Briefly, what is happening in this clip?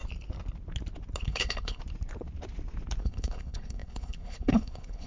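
Close-miked eating sounds: wet mouth clicks and chewing.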